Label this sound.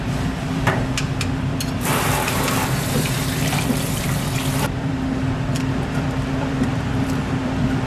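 water tap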